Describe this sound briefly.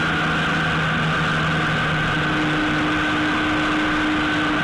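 Honda GL1800 Gold Wing's flat-six engine running steadily at road speed, heard under loud, even wind and road noise on a bike-mounted camera's microphone.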